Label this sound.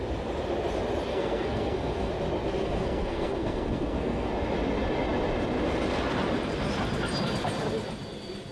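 steam train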